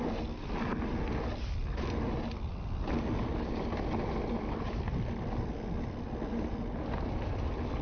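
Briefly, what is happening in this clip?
Mountain bike riding a gravel trail: wind buffeting the camera microphone and the tyres rumbling and rattling over the gravel.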